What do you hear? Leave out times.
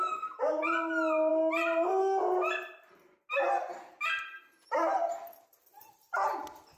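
Bernese Mountain Dog howling in a long, wavering, yodel-like run of calls that glide up and down with barely a break.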